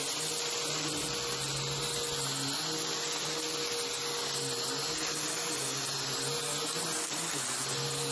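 Upright bagless vacuum cleaner running steadily as it is pushed over thick shag rugs, its hum with a slight back-and-forth shift in pitch every second or so.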